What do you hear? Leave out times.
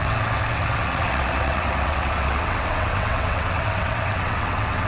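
A New Holland tractor's diesel engine runs steadily with a low drone while its front loader lifts a grapple-load of manure pack.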